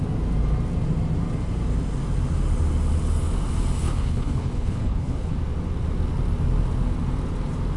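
Steady low rumble of city street traffic, a vehicle engine running close by, with a faint hiss near the middle.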